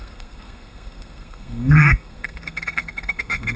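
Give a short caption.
Mallard duck call blown by a hunter.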